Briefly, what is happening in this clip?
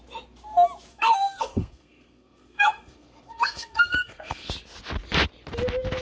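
A voice making short whimpering, crying sounds that rise and fall in pitch, broken by a few sharp noisy bursts.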